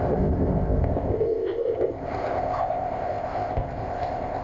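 Off-road 4x4 engines running steadily, with a short voice about one and a half seconds in.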